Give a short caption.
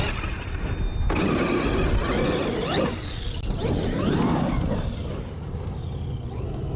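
Traxxas X-Maxx electric RC monster truck being driven hard in bursts: its motor whine rises and falls with each stab of the throttle, over rushes of noise and a few sharp knocks.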